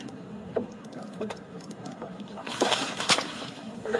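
Water splashing as a largemouth bass is scooped into a landing net beside an aluminum boat, loudest about three seconds in, with a few light knocks before it and a steady wash of water and wind underneath.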